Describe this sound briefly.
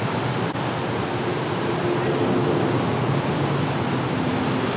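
Emergency vehicle siren sweeping down and back up in a slow wail.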